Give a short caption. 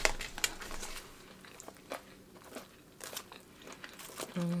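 A person eating fried chicken nuggets: close-up chewing with irregular crunches and small clicks throughout.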